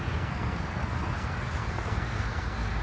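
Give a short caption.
Steady road traffic rumble from passing vehicles.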